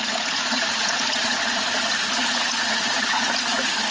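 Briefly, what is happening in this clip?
Shallow rocky brook running and trickling over stones: a steady babble of flowing water.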